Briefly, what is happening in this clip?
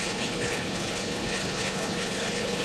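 A small single-cylinder gasoline engine, the John Deere 1032 snowblower's own, running steadily at an even speed.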